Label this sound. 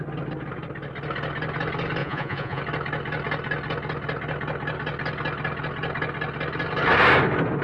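car engine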